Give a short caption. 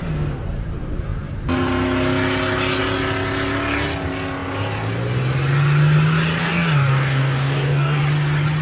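Off-road competition truck engines revving and running hard, the pitch rising and falling with the throttle.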